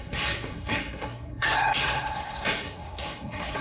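Metal hardware clinking and tapping as a wall-mounted hose reel is fitted. One louder metal clank about one and a half seconds in rings on briefly.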